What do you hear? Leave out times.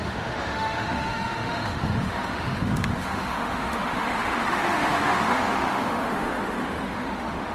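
City street traffic: a steady rumble of road vehicles.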